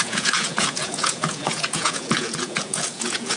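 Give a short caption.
Stone pestle (ulekan) grinding fried chilies, tomatoes and shrimp paste in a cobek mortar.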